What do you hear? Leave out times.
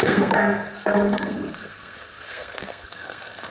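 Puppies barking while they play.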